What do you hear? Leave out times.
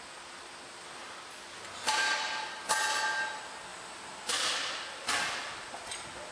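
Metal parts and hand tools clanking as components are fitted onto a motorcycle on an assembly line: irregular sharp metal knocks, some ringing briefly.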